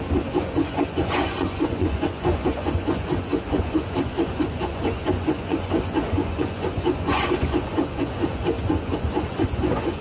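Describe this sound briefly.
Mason Bogie 0-6-4T steam tank locomotive heard from its cab.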